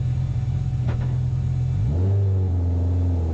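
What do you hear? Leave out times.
Race car engine heard on board, running at a steady pitch.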